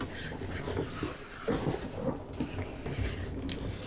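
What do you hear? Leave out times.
Plastic sheeting crinkling and rustling with irregular crackles as it is pulled and gathered away from under a countertop edge.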